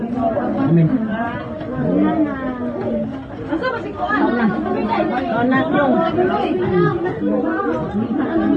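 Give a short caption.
Many people talking at once: continuous overlapping chatter of a group of voices, none standing out.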